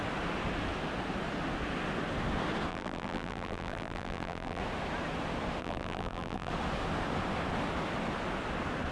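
Sea waves washing onto the shore, with wind buffeting the microphone: a steady, noisy rush with no separate events.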